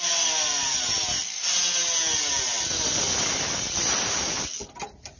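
An angle grinder with a metal cut-off disc cuts through the van's sheet-steel floor panel. Its whine sags in pitch as the disc bites, and it eases off briefly twice. It stops about a second before the end as the cut is finished.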